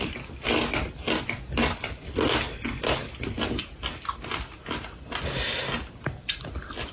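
A person chewing and crunching a mouthful of cooked crab, with irregular crisp crunches.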